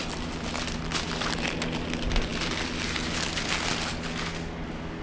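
Small plastic bags of diamond-painting drills crinkling as a strand of them is handled and shifted, dying down near the end.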